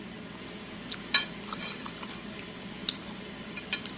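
Close-miked chewing of octopus, with a few sharp clicks standing out, the loudest about one and a half seconds in. Chopsticks click against the ceramic plate near the end.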